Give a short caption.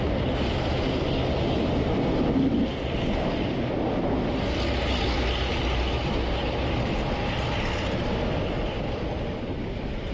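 Heritage BCE train carriage rolling along the track at speed, a steady rushing and rumbling noise heard from its open upper guard's window.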